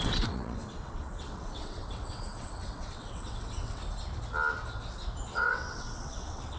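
Outdoor ambience with faint bird chirps and two short bird calls about a second apart, a little past halfway.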